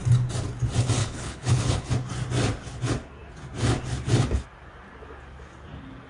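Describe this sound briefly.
Zucchini being grated on a stainless-steel tower grater on a wooden cutting board.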